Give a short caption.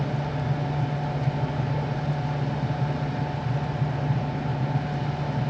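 Boat engine idling steadily: an even, unchanging low hum with a faint steady whine above it.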